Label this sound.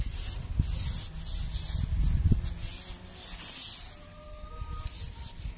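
torch; paper towel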